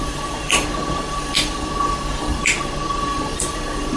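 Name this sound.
clicks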